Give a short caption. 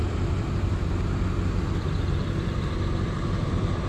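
2001 GMC Sierra 2500HD pickup's V8 engine idling steadily.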